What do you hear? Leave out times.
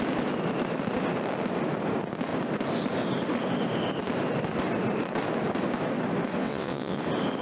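Mascletà being fired: a dense, unbroken crackle of firecracker bangs.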